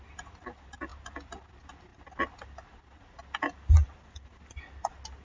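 Stylus tapping and clicking on a pen tablet while words are handwritten: light, irregular clicks, with a soft low thump about three and a half seconds in.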